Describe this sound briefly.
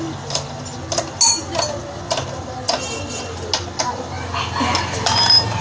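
Metal clicks, knocks and clinks of hand tools against a child's bike as a pedal is fitted to the crank arm.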